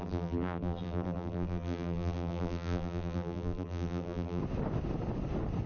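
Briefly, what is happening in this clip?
Wind buffeting the microphone of a moving motorcycle: a loud, steady low rush of noise.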